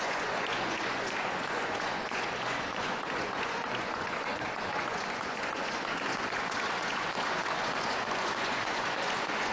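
Ringside audience applauding, individual hand claps heard separately several times a second.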